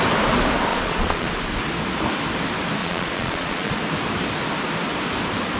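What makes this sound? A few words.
ambient noise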